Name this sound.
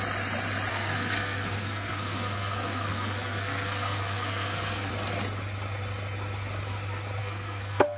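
wood lathe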